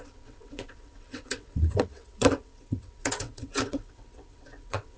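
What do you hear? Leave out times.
Thin craft wire being wrapped and cinched around a heavier wire frame with pliers: irregular small metallic clicks and ticks.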